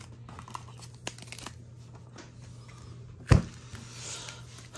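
Trading cards and a pack wrapper being handled: soft clicks and crinkling, with one sharp knock about three and a half seconds in.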